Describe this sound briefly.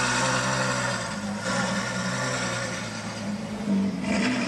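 Novitec N-Largo Ferrari F12's V12 engine running steadily at a low idle, its pitch shifting a few times.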